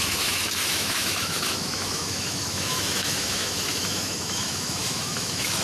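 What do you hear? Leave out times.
Scattered rustling and crackling of dry leaf litter and undergrowth as something moves through it.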